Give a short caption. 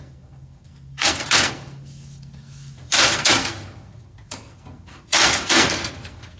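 Sliding glass showcase doors being dropped into and worked along their metal bottom track.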